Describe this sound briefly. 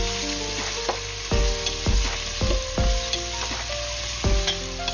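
Sliced onions sizzling in hot oil in a pot, stirred with a spoon that knocks against the pot again and again.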